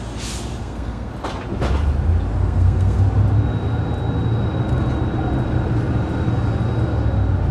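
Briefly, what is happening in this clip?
Hyundai Super Aero City city bus pulling away and accelerating, its engine running under load as heard from inside the cabin.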